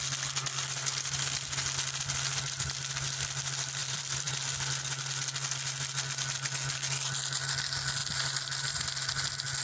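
Small electric motor of a homemade cardboard-box mixer grinder running steadily, humming with a buzzing rattle from the plastic jar held on top. A higher whine joins about seven seconds in.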